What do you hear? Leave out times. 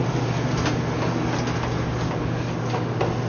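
Hands squeezing and mixing raw ground beef meatloaf mixture in a roasting pan: faint soft squishing with a few light clicks, over a steady low hum.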